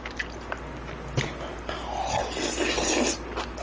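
Close-miked eating sounds: chopsticks and a spoon lightly clicking against a plate of jjajang rice, with one sharper click about one and a half seconds in, then a scraping, rustling stretch of about a second as food is stirred and scooped.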